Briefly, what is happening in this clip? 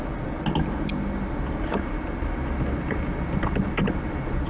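Scattered keystrokes on a computer keyboard as a short word is typed. The clicks come a few at a time.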